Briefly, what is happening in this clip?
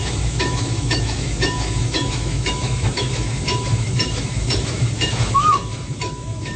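Narrow-gauge steam tank locomotive heard from its footplate.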